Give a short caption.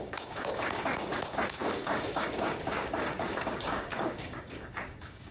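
Small audience applauding.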